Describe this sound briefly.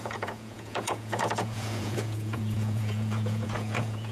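Hands working the plastic wiring connectors and housing of a pickup's engine control module: scattered light clicks and knocks, a dozen or so, over a steady low hum.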